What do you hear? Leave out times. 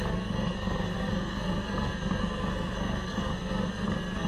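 Diesel engine powering a circle sawmill, running at a steady speed with no load change.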